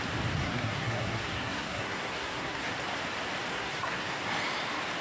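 Heavy rain falling steadily and loudly, with one short sharp click a little past three and a half seconds in.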